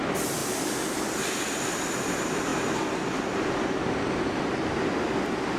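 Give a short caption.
NYC Subway 42nd Street Shuttle train of R62A cars pulling out and running past the platform: a loud, steady rumble of wheels on rail.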